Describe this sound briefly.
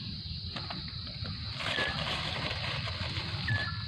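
A steady high-pitched insect drone runs throughout, over scattered rustles and scrapes of a knife and hand working through dry leaf litter to dig mushrooms out of the ground.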